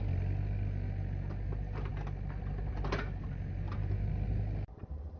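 Mini excavator's diesel engine running steadily, with a few sharp metallic clanks, the loudest about three seconds in. The engine sound cuts off abruptly near the end.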